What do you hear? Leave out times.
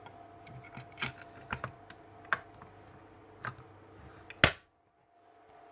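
Small clicks of the switch wiring being handled.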